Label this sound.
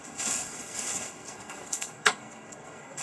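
handling noise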